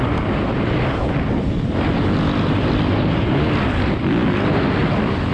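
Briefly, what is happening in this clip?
Motocross bike's engine heard from on board at race pace, its revs rising and falling over and over as the rider accelerates and backs off through the track's sections.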